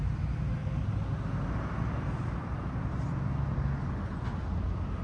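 Steady road traffic noise: a continuous rumble of passing cars.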